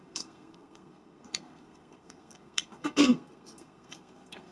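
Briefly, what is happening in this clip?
Close-up crunching and chewing of crispy fried chicken coating, in sharp, irregular crackles.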